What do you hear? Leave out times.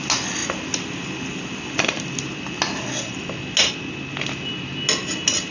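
Metal spatula clinking and scraping against a metal wok of hot oil as fried chickpea-flour fritters are lifted out: scattered sharp clicks at uneven intervals.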